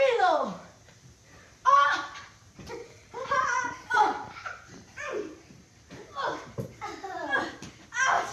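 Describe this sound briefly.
Children's voices in repeated short shouts and squeals, some sliding in pitch.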